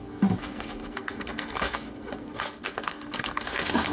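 Irregular clicks and light clatter of plastic sprinkle jars and containers being moved about on a shelf while rummaging, over a faint steady hum.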